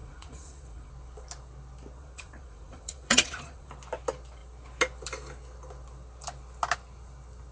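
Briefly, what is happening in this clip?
Eating sounds: scattered clicks and taps of chopsticks and a wooden spoon against a stainless steel pot and a plastic rice container, with some chewing.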